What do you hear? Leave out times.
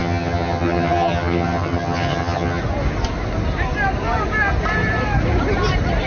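Scattered distant voices of players, coaches and spectators calling out and chattering, over a steady low rumble.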